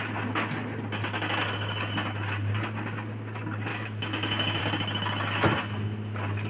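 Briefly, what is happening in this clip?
A SANY hydraulic excavator working in broken rock: its diesel engine drones steadily while the steel bucket scrapes and digs through stone, with scattered knocks and clatter of rocks.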